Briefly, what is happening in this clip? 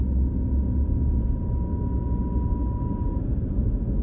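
Car driving, heard from inside the cabin.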